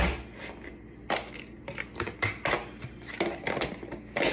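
Lunch containers and packaging being handled: irregular light clicks and knocks, with a quick cluster of them near the end.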